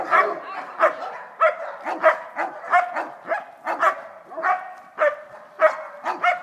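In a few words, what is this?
dog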